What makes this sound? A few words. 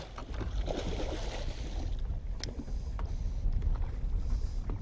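wind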